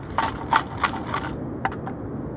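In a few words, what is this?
handling noise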